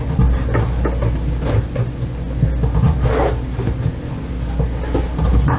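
Knife cutting vegetables on a cutting board: irregular taps and knocks with a short scrape partway through, the loudest knock near the end. A steady low hum runs underneath.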